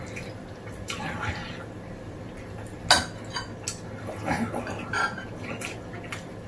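Light, scattered clinks of metal spoons, chopsticks and a ladle against ceramic bowls, plates and a stew pot during a meal, the sharpest clink about two and a half seconds in.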